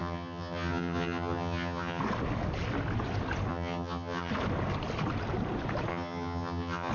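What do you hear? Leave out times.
A kayak on the sea.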